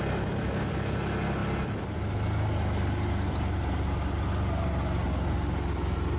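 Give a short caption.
ATV engine running steadily while riding over a gravel trail.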